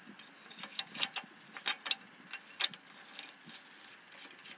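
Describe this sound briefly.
Rubber-padded metal pier feet being handled and fitted onto aluminium legs: scattered clicks and knocks, in two clusters. Between the clusters a broad rushing sound swells and fades.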